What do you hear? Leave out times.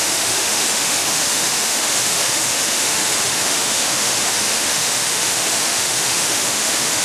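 Fast river water rushing over a shallow, stony riffle.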